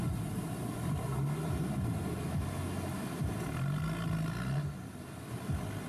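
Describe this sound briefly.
Four-wheel-drive off-road vehicle's engine running hard, its pitch rising and falling as it revs.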